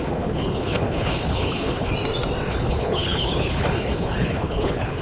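Birds singing, a run of short chirping and warbling phrases one after another, over a steady low background noise.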